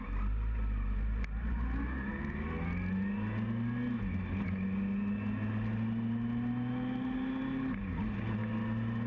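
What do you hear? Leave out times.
Motorcycle engine heard from the bike itself with heavy wind rumble on the microphone, revs rising and falling with gear changes.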